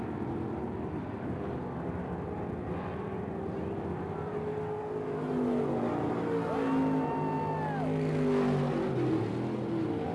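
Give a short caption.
Dirt-track stock cars racing, several engines running and revving together as they lap the oval, rising and falling in pitch.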